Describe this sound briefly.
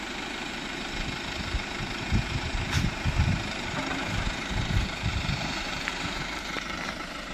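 Dump truck's engine idling.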